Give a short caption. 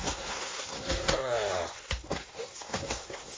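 A dog pawing and biting at the water of a shallow river: a quick, irregular run of splashes and slaps on the surface.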